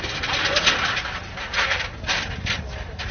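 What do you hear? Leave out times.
Scattered small clicks and rustles of hands working thin sensor wires and multimeter test-lead clips, over a low steady background hum.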